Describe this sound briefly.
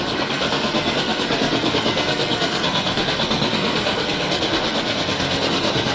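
Heavy-lift logging helicopter flying on a long line, its rotor blades beating fast and steadily over the turbine's noise.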